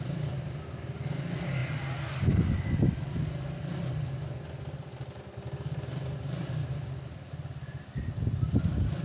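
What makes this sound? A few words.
traffic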